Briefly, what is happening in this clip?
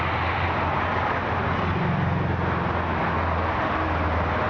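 Steady road traffic noise.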